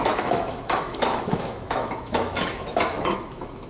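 Antique flywheel-driven platen printing press running, its mechanism clacking in a string of sharp knocks roughly every half second to a second, thinning out near the end.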